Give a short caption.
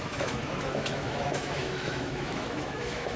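Background noise of a busy retail store aisle, with faint distant voices and a few light clicks from handling.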